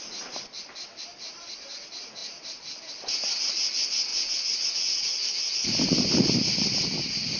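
Cicadas buzzing in a dense, fast-pulsing high drone, which jumps louder about three seconds in. A low rumble joins about five and a half seconds in.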